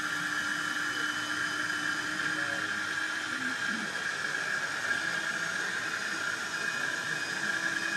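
Steady whining hiss of model tipper trucks' hydraulic systems raising the tipper bodies, with a low steady hum under it that drops out about three seconds in and returns near the end.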